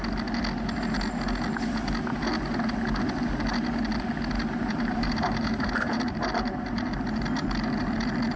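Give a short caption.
Steady city traffic noise: a constant rush of car and truck engines running and passing, picked up from a moving bicycle.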